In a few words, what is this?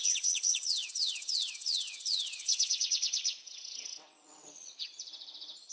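birds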